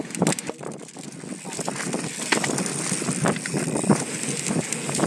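Mountain bike rolling fast down a rocky dirt trail, recorded by a camera on the bike: irregular knocks and rattles as the tyres hit rocks, over steady tyre and wind noise on the microphone.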